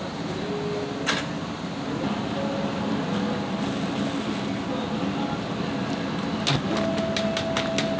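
Ramen shop kitchen ambience: a steady hum of kitchen machinery and burners, with a light clink early on and one sharp knock about six and a half seconds in, then faint clicks of utensils and dishes.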